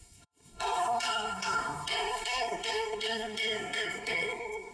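Temple bell rung rapidly, about ten strokes in quick succession with the same ringing pitch each time, then its ringing dies away.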